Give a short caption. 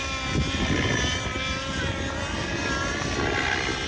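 Radio-controlled model helicopter flying nearby: a steady multi-toned whine of its motor and rotor blades that wavers slightly up and down in pitch, over a low rumble.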